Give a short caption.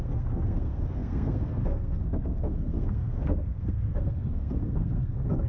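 Wind buffeting the microphone of a camera riding on a moving cargo bike: a loud, steady low rumble.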